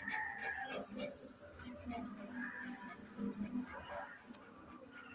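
Crickets trilling: one steady, high-pitched, unbroken drone with a few brief breaks.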